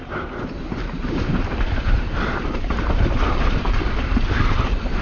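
Specialized Kenevo SL e-mountain bike descending a rough, rutted dirt trail: a steady clatter of tyres over ruts and stones and the bike's parts rattling, heard through a handlebar-mounted camera.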